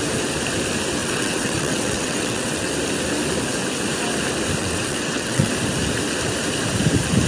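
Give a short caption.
Steady rushing, hissing outdoor noise.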